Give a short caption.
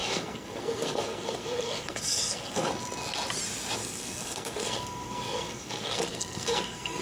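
Radio-controlled scale rock crawler climbing over rocks: its small electric motor and drivetrain run in short on-off bursts with a faint whine, while the tyres and chassis give sharp clicks and scrapes against the stone, three louder ticks standing out.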